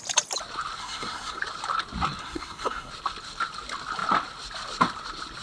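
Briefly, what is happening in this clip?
Water splashing and sloshing close by as someone in the water scrubs algae off a boat's hull.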